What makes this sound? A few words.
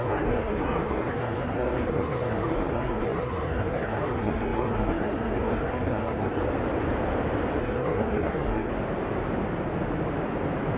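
waterfall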